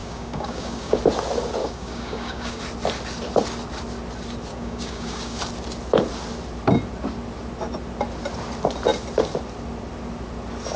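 Scattered light knocks and clinks of small objects being handled and set down, at irregular intervals, over a faint steady low hum.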